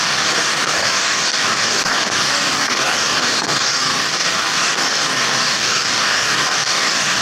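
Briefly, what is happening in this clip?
Steady rain falling, with scattered sharp drops and drips striking close by.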